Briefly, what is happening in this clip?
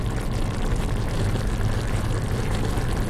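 Onions sautéing in a pan: a steady sizzle with small crackles and spits, even in level throughout.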